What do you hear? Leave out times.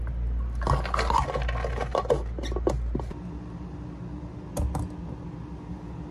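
Liquid being poured and splashing in two short spells, with sharp clicks and knocks among them.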